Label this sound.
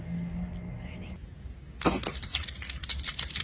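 hedgehog chewing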